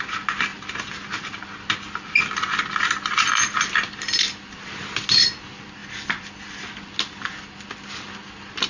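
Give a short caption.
Metal clicks, clinks and scraping as the large nut on the rear connector of an aircraft radar altimeter is worked loose and its metal case is handled and slid off. The clicks are irregular.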